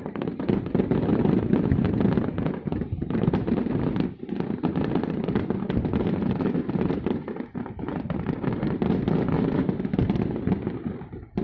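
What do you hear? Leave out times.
New Year's fireworks display.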